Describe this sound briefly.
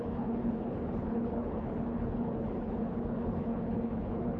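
Steady mechanical hum of station machinery: an unbroken drone with two steady humming tones under a wash of noise.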